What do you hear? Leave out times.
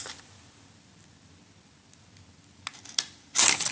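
Paper pastry bag being crinkled and torn open by hand, in bouts.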